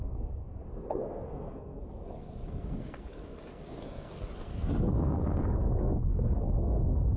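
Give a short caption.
Wind buffeting the microphone of an action camera, with water splashing and hissing around a paddled foil board on choppy water.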